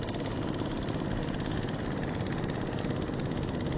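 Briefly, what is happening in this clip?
Several Kubota RT120 walking tractors' single-cylinder diesel engines running steadily under load, pulling trailers loaded with rice sacks.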